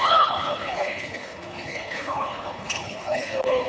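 Indoor badminton hall during play: short squeals of court shoes on the floor and voices, with a few sharp knocks of racket on shuttlecock, one near the end.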